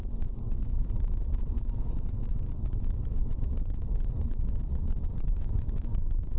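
Steady low rumble of a car's engine and tyres on the road, heard from inside the moving car's cabin, with a faint steady hum underneath.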